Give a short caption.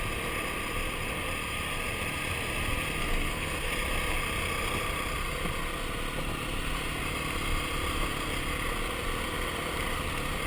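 Dirt bike engine running steadily while riding a rough dirt trail, mixed with wind noise on the camera and a few brief thumps from bumps in the track.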